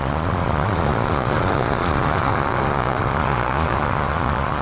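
Steady road traffic noise: a continuous hiss of tyres and engines from passing vehicles, swelling slightly in the middle, with a low steady hum underneath.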